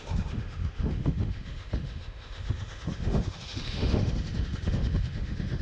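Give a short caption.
A small 1/16-scale WPL RC crawler truck's electric motor and gearbox whining as it crawls over rock, with irregular clicks and knocks from the tyres and suspension on the stone.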